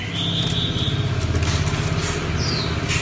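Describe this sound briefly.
Oriental magpie-robin calling.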